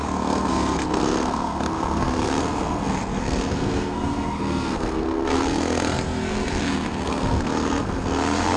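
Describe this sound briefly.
Motorcycle engine under throttle.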